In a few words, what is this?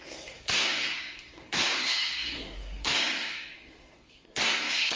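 rifle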